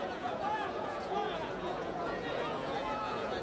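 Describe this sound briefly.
Football crowd of spectators chattering and calling out, many voices overlapping.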